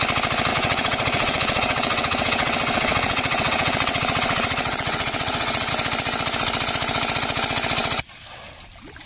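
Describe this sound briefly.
Small engine-driven water pump running steadily with a fast, even beat while it drains water from a flooded field.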